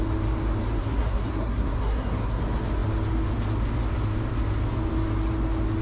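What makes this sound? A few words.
farm machinery engine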